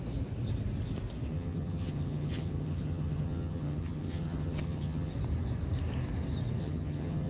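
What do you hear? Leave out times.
Steady low outdoor background rumble, with a few faint high chirps now and then and some small clicks.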